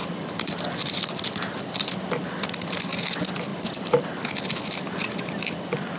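Metal spoon scraping and scooping the seedy pulp out of a halved guava: a run of soft, irregular scrapes and clicks.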